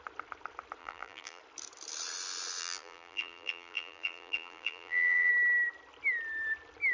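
Campo troupial (currupião) singing: a fast run of short clicking notes, then a harsh buzzy burst, then clear whistled notes, ending with a long steady whistle and two falling whistles.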